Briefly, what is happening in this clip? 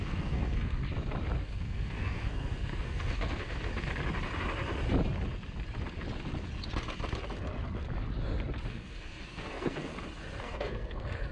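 Downhill mountain bike ridden fast over rough trail: steady wind buffeting on the action-camera microphone, with a constant rattle and many short knocks from the bike over rocks and roots.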